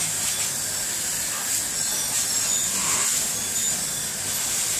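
Commercial pre-rinse spray arm hissing steadily as a jet of water blasts over plates and bowls in a dish rack.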